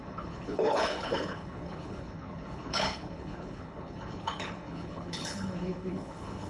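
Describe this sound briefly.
Stainless steel mixing bowls and a metal sieve clanking and clinking as they are handled and set down on a stone countertop: several separate sharp knocks.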